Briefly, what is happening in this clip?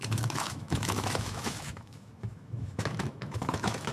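Topps Chrome trading-card pack wrappers crinkling and being torn open, a run of irregular rustles and rips.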